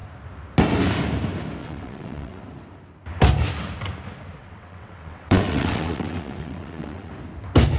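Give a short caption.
Black Cat Diablo 60-gram, 4-inch aerial firework shells bursting one after another.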